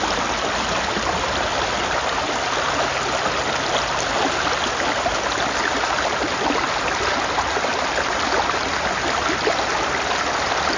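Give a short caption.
The Spree river rushing: a steady, even flow of water noise, with a few brief ticks.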